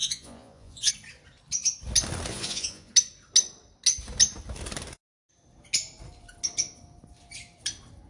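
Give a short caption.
Caged lovebirds chirping: a run of short, high-pitched chirps.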